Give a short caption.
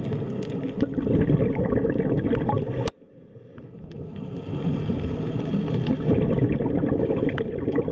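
Scuba diver breathing through a regulator underwater.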